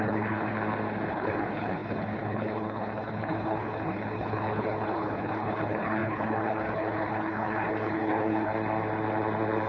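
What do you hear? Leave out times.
Helicopter hovering, its rotor and engine giving a steady pitched hum.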